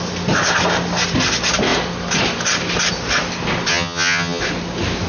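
Felt-tip marker drawing on paper: a quick, irregular run of short scratchy strokes that thins out and fades over the last couple of seconds, with a faint steady hum underneath.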